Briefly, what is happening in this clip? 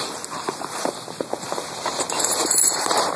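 Irregular crunching footsteps in snow.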